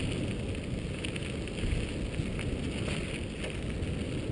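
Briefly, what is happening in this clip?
Dog scooter's tyres rolling fast over a gravel trail, a steady rush of wheel noise mixed with wind on the microphone.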